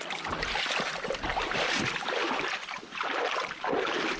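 Hiking boots splashing through shallow water and mud among rocks, several steps in a row, loudest near the end.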